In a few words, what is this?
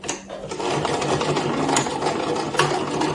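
sewing machine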